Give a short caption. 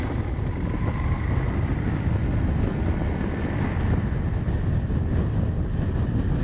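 Motorcycle engine running steadily while riding along a dirt track, its note shifting a little with the throttle.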